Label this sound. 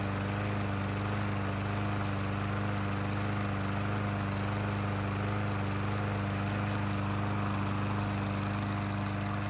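lawn mower engine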